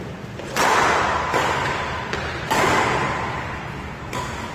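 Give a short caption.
Badminton rally.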